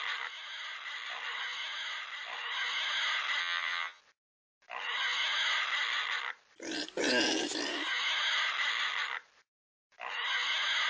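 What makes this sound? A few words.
pig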